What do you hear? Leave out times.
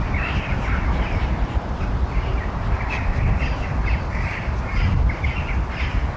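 Low, fluctuating rumble of wind on the microphone.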